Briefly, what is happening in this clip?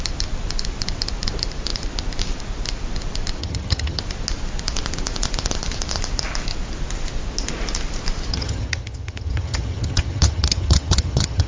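Brush bristles rubbed quickly over the microphone: dense, rapid scratchy brushing.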